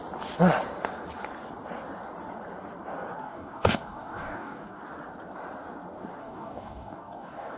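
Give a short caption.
Steady outdoor background noise.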